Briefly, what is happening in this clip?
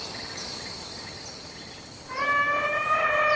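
Tropical forest ambience: a steady high insect drone with scattered bird chirps.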